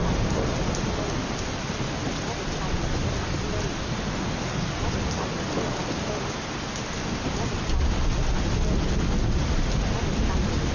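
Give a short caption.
Steady rain with rolling thunder.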